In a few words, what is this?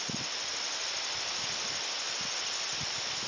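insects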